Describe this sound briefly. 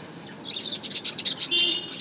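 Budgerigars chirping and chattering in bursts of rapid, sharp high chirps, with quieter stretches between the bursts.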